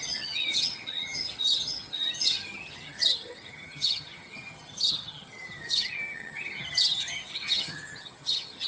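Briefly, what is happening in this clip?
Small garden songbirds chirping and twittering.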